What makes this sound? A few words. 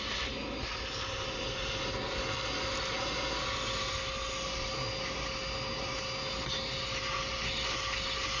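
vacuum cleaner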